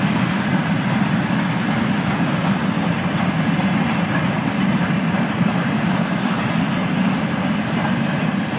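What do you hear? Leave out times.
Freight train of loaded flatcars and tank cars rolling past, its wheels running steadily over the rails in an even, unbroken rumble.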